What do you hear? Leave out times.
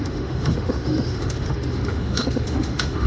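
Domestic pigeons cooing steadily, with a few short high chirps and a couple of sharp clicks over the top.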